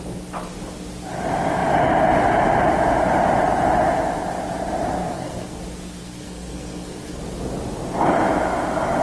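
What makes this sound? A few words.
breathing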